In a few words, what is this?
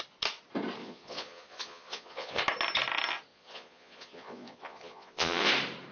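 rifle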